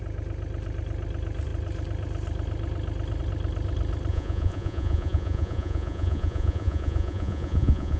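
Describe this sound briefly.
Bobcat E35 mini excavator's diesel engine idling steadily.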